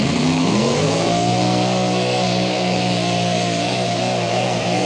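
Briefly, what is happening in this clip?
Mini modified pulling tractor's engine running flat out as it pulls the sled.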